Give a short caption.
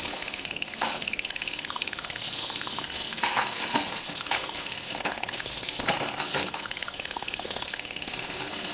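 Small hobby servo and gear motors whirring in a wavering pitch, starting and stopping as a little Arduino robot's pan-tilt head and wheels track a moving hand.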